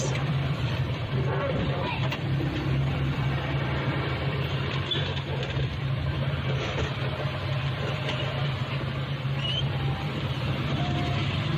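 Motor vehicle running steadily, a low engine drone under road noise.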